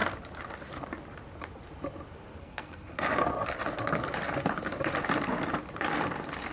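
Freshwater snail shells clicking and rattling against each other and a plastic basin as they are stirred with a plastic ladle, a rapid irregular clatter that grows busier and louder about three seconds in.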